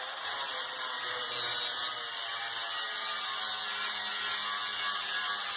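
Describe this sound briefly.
Electric angle grinder with an abrasive disc grinding the welded steel body of a gas forge, cleaning up the welds.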